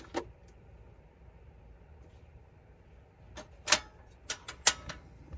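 About six sharp metal clicks, between roughly three and a half and five seconds in, at a portable butane camp stove and the steel pot sitting on it as it is readied and lit, over a low steady rumble.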